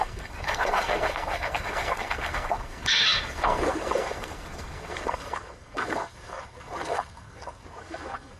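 Shallow water splashing and trickling as a plastic toy is dipped and swished in it, with one louder splash about two and a half seconds in followed by a sharp click, then a few quieter splashes and drips.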